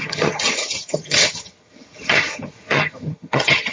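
Trading cards and their packaging being handled by hand: irregular rustling and shuffling, with several sharp taps and clicks, the loudest about two, three and three and a half seconds in.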